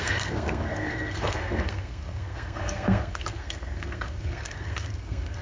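Bare hand kneading soft butter in a plate of thyme water, the washing step in making smen: faint wet squishing with small scattered clicks, one a little louder about two and a half seconds in.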